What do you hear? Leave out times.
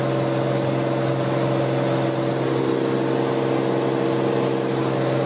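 Cirrus SR20 single-engine piston aircraft's engine and propeller droning steadily in flight, a constant hum with a rushing hiss, a few of its tones shifting slightly in pitch a couple of times.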